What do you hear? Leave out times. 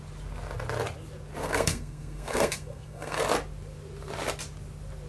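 Rustling from something being handled.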